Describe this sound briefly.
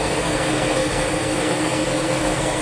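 Compressed-air paint spray gun hissing steadily as it sprays paint onto a car body, over a steady hum.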